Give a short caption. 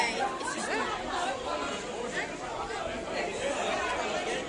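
Crowd chatter: many people talking over one another at once, with no single voice standing out.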